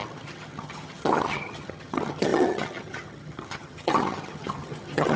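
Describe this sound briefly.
Tennis rackets striking the ball in a rally on a clay court.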